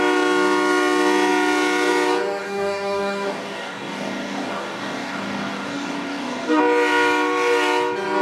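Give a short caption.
Semi-truck air horns sound in two long, chord-like blasts.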